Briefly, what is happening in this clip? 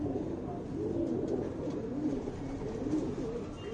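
Domestic pigeons cooing, low rising-and-falling coos that overlap one another without a break.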